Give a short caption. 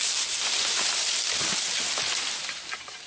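Long-handled billhook chopping through shrub stems.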